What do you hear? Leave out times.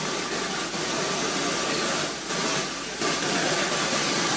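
Steady hiss of room noise in a large hall, with a faint constant tone underneath.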